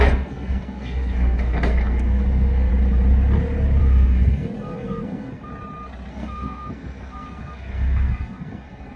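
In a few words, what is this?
truck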